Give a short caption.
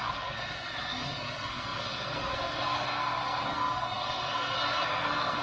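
Claas Jaguar 950 forage harvester running under load as it picks up and chops swathed grass, a steady engine drone with a thin steady whine through it.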